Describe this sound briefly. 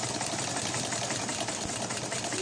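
Necchi-Alco Model 500 portable sewing machine running and stitching through fabric, a rapid, even ticking of needle strokes over the motor's hum.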